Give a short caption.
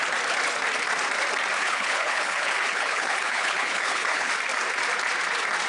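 Large audience applauding in a standing ovation: dense, steady clapping from many hands, starting abruptly.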